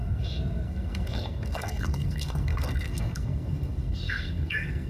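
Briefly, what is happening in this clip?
Water splashing and dripping in a small plastic basin as hands scoop and pour it over a baby monkey, in short irregular splashes and drips.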